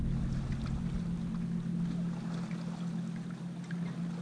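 Bass boat's bow-mounted electric trolling motor running with a steady low hum, with scattered faint ticks over it.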